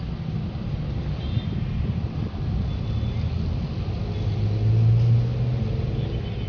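Road traffic: a steady low rumble of passing vehicles, with one engine hum growing louder about four seconds in and fading again.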